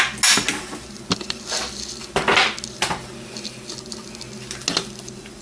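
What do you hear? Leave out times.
A small metal measuring spoon clinks and taps against a plastic spice jar and the food processor's plastic bowl as garlic powder is scooped out and tipped in. The clicks come in scattered bunches.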